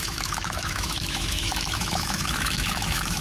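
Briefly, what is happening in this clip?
Irrigation water gushing steadily from a plastic pipe onto a brick and spreading through a flooded vegetable bed, splashing and pouring without a break.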